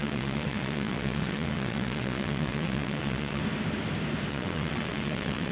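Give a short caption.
Passenger ferry under way: a steady engine drone mixed with the rush of wind and water past the open deck, unchanging throughout.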